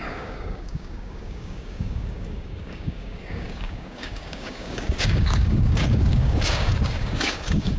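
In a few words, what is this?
footsteps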